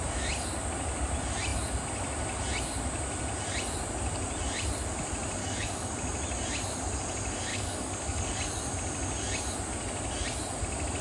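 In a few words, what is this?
animal call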